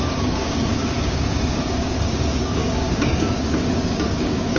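Onion and garlic paste frying in hot oil in a steel karahi: a steady sizzling hiss, with two light clicks, one a little after three seconds in and one near the end.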